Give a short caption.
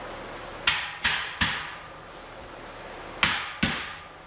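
Rubber mallet striking the steel beams of a boltless shelving rack to seat them in the slots of the uprights.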